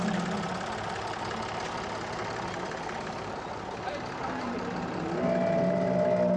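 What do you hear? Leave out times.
An old tractor's engine running as it tows a flower float along the street.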